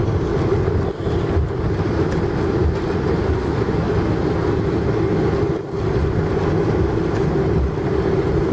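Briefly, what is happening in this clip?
Boeing 777-200 airliner cabin during the landing roll: a loud, steady rumble of the engines and the wheels on the runway as the aircraft slows down.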